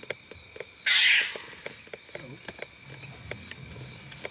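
African wild dogs attacking a white-tailed mongoose: one short, harsh, noisy animal cry about a second in, the loudest sound, with faint scattered ticks and a brief soft call later. Steady chirring insects underneath.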